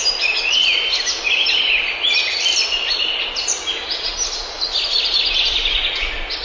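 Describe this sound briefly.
Dense chorus of many small birds chirping and singing at once, overlapping short chirps and trills with no break.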